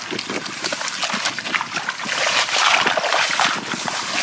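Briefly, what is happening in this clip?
Splashing and sloshing of shallow muddy water as a person wades and gropes for fish by hand.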